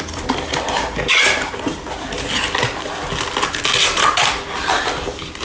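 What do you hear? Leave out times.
Cardboard box being cut open with a utility knife and unpacked by hand: scraping and tearing of the cardboard, irregular clicks and knocks, and crinkling of the plastic bag around the tool.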